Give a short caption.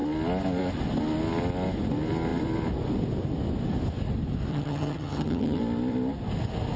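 Husqvarna dirt bike engine running under the rider, revving up and dropping back again and again as it is ridden along a rough trail.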